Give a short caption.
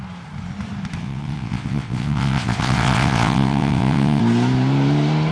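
A rally car's engine approaching at full throttle, the revs climbing through several gear changes.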